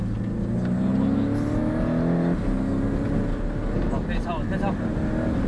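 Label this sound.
car engine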